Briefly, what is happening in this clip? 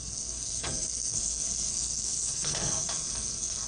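Butter sizzling as it melts and foams in a hot nonstick frying pan.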